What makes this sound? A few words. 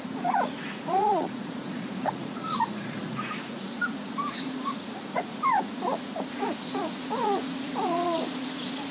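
puppy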